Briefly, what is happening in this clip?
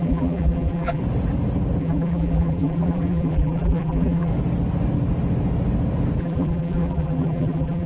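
Semi-truck diesel engine running steadily at highway cruise, heard from inside the cab together with the tyre and road noise, with a few faint ticks.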